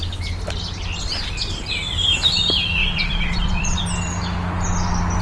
Ponte di Legno sul Livergon, Località Santa Giustina, Schio VI, Italia - a bridge between the woods and the traffic
a bridge between the woods and the traffic: the recording of a short spring morning walk.